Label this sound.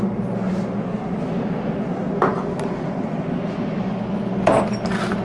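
welder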